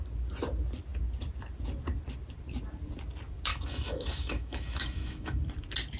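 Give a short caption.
Close-miked chewing and small wet mouth clicks of a person eating rice and meat by hand.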